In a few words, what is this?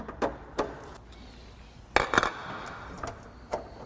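hand tools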